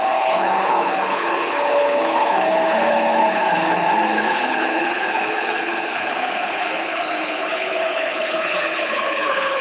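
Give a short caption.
Jōban Line E531 series electric train pulling into the platform and braking to a stop: its motor whine falls steadily in pitch as it slows.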